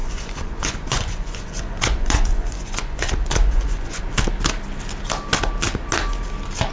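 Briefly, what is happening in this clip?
A deck of tarot cards shuffled by hand, an irregular run of sharp, short card-on-card slaps and flicks.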